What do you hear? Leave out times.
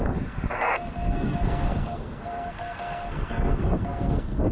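Morse code (CW) beeping from the 10 GHz radio, a steady mid-pitched tone keyed in dots and dashes, over strong wind buffeting the microphone.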